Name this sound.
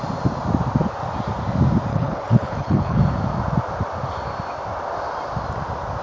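wind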